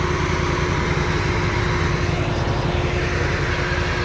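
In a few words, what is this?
ATV engine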